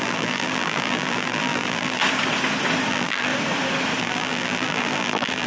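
Heavy rain mixed with hail: a steady hiss of downpour, with sharp clicks of single hailstones striking close by, about six of them, the loudest about three and a half seconds in.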